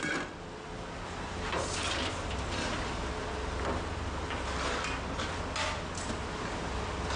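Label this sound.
scrap metal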